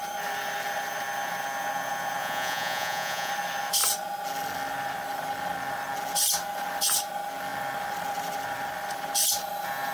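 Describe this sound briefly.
Stepper motors of a homemade sphere plotter whining at shifting pitches as they turn the bauble and swing the pen arm, over a steady high whine.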